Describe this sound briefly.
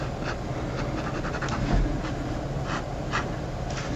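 Ink pen scratching faintly on paper in short, quick strokes, over a steady low hum.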